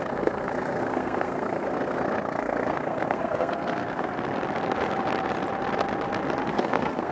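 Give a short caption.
Go-kart engine running at speed on the track.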